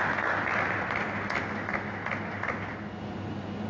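Sparse applause from a few people after a table tennis point, irregular hand claps that thin out and die away after about three seconds.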